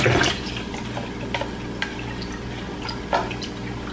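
Kitchen faucet stream running into the sink, shut off about half a second in. Then scattered drips and light clicks, with one sharper tap a little past three seconds in.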